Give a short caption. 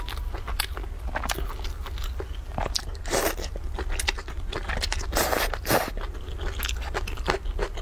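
Close-miked eating: a mouth chewing soft steamed bun, with many short wet smacks and clicks over a steady low hum.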